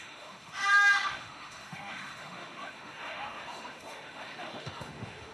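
A single loud shout held for about half a second, about half a second in, over faint distant voices and calls from the pitch.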